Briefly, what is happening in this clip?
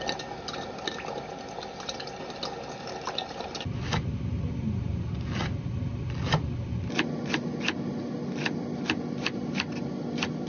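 A spoon stirs sauce in a glass mug, clinking and scraping against the glass.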